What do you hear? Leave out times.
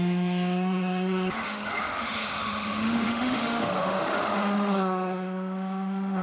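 Škoda Fabia rally car engine at full throttle over several passes, its pitch climbing and dropping sharply at each gearshift, sometimes held steady. Three or four loud hissing bursts of tyre and gravel noise break in as the car slides through corners.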